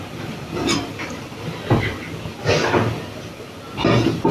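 Kitchen utensils and bowls knocking and clinking while ingredients for a dough are handled: a few light clicks, then two sharper knocks about four seconds in.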